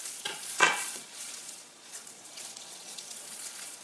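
Thin plastic gloves crinkling and a knife cutting wetly through a sardine, a crackly sound with a louder burst about a second in, then lighter crackling.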